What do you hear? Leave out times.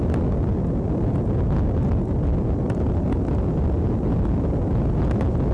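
Strong wind buffeting a nest camera's microphone: a loud, continuous low rumble.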